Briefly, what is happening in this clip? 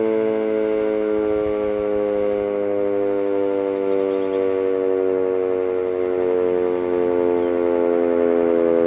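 Sentry 10V mechanical outdoor warning siren winding down.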